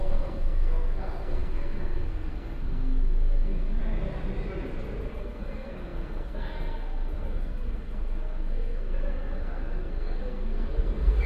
wilwerwiltz, station de controlee
At the regional association for the technical inspection of cars. A long row of cars waiting for the inspection. The sound of the control routine recorded inside of the inspection hall.
Wilwerwiltz, Kontrollstation
Bei der regionalen Filiale der technischen Kontrollstation für Autos. Eine lange Reihe von Autos wartet auf die Inspektion. Das Geräusch von der Kontrollroutine, aufgenommen in der Inspektionshalle.
Wilwerwiltz, station de contrôle
Chez l’association régionale pour le contrôle technique des véhicules. Une longue file de voitures attend pour le contrôle. Le bruit de la routine du contrôle enregistré dans le hall d’inspection.
Lellingen, Luxembourg, 13 September 2011